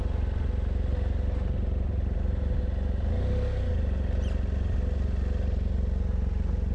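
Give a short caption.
BMW F800GS adventure motorcycle's parallel-twin engine running while riding.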